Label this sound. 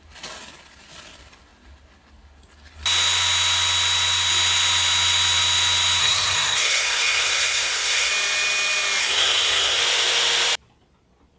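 ultrasonic cleaner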